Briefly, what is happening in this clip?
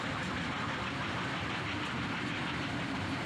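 Victorian Railways R class steam locomotives hauling a train of carriages past at close range, with steady running noise from steam, wheels and rail.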